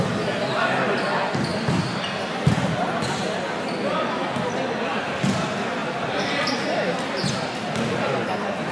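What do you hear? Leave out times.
Hubbub of many voices echoing in a large gymnasium.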